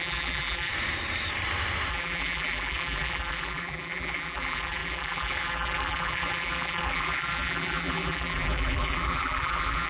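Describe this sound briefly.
Wind rushing over the microphone under an open parachute canopy.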